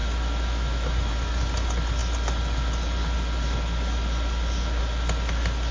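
Computer keyboard typing: scattered key clicks through the first couple of seconds and a quick run of several clicks a little after five seconds, over a steady low hum.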